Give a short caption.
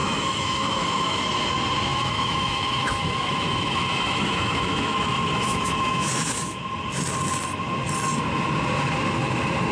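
Train running at the station platform, loud and steady throughout, with a held high whine over the wheel noise.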